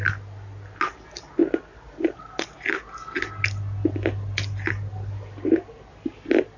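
Close-up wet mouth sounds: sharp tongue-and-lip clicks and pops, roughly two a second at irregular spacing, the "water drop" mouth sound. A low steady hum comes and goes beneath them.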